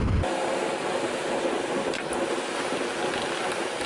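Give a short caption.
Handheld propane torch burning with a steady rushing hiss as its flame heats the plastic kayak hull to melt in patches, the sound changing abruptly several times between stretches.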